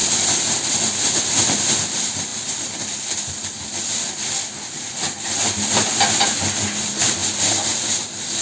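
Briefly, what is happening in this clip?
Rustling of a plastic rubbish bag and nylon jackets as they are tipped out of a wet-and-dry vacuum cleaner's drum into the bag.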